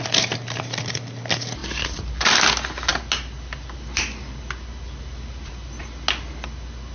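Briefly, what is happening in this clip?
Plastic kit packaging crinkling and being torn open, in irregular rustling bursts with scattered sharp clicks of parts and runners being handled.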